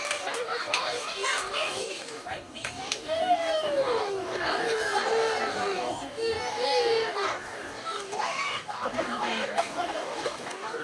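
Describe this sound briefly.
Background chatter of a crowd of party guests, many overlapping voices with children's voices among them.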